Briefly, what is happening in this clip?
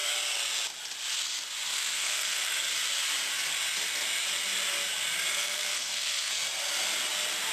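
HO-scale model train running on its track: a steady whirring rush of the small motor and wheels, with a faint wavering whine.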